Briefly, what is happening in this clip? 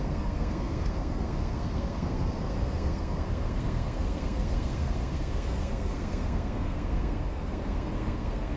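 Steady low rumble of a car's engine and tyres on a wet, partly flooded road, heard from inside the cabin.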